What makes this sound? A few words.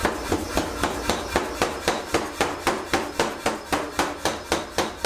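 power hammer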